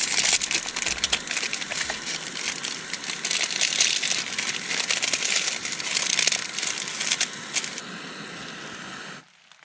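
Rain pattering densely on the fabric of a small tent, a close, steady hiss full of tiny ticks, cutting off suddenly near the end.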